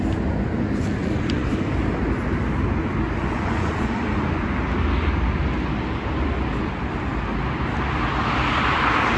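City street traffic: a steady rumble of cars on the road, with one vehicle passing closer and louder near the end.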